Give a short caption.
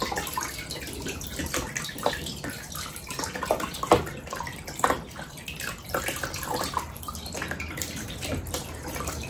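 Kitchen tap running into a plastic basin of water while pieces of catfish are rubbed and rinsed by hand under it, with irregular splashes and sloshing.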